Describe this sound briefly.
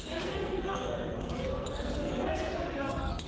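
Basketball practice on a hardwood gym floor: balls bouncing repeatedly, with players calling and shouting over them, echoing in the large hall.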